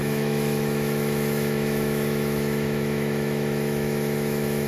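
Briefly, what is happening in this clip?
Pressure washer at a bike wash, its motor running with a steady hum and the hiss of the spray while a motorcycle is washed.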